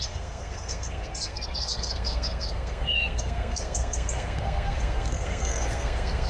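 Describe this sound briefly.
Outdoor nature ambience fading in: many small birds chirping, with short high chirps and a few whistled and falling calls, over a steady low rumble of wind.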